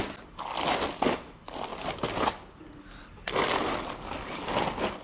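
Fabric of a Decathlon two-person tent rustling and crinkling as it is unfolded and spread out by hand, in several irregular bursts.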